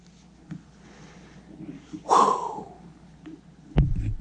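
A man's single loud, breathy exhale, like a snort, about two seconds in, then two sharp knocks with thuds near the end as a hand bumps the camera.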